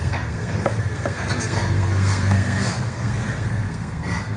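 Kitchen knife chopping cooked chicken pieces on a plastic cutting board, with soft, irregular taps and scrapes of the blade against the board.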